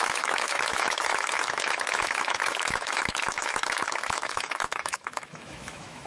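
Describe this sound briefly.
Audience applauding in a stadium with many irregular hand claps.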